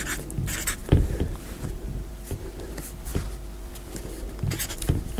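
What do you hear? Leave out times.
Felt-tip marker scratching on a writing board as digits are written, in short irregular strokes.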